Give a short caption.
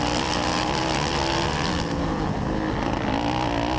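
Yamaha YZ400F's four-stroke single-cylinder engine at full racing pace, revving up and falling back over and over, under a steady rushing noise.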